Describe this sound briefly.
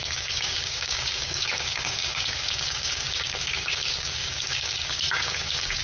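Egg rolls shallow-frying in hot oil in a cast-iron skillet.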